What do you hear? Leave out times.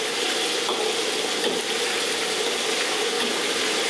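Hot oil in a wok sizzling loudly as onion and green pepper pieces deep-fry, starting suddenly as they go in, with a ladle stirring through the oil.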